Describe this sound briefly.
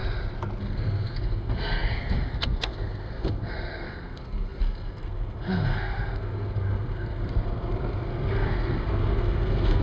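Wind rushing over the microphone of a bike-mounted GoPro, with the rumble of bicycle tyres rolling on asphalt.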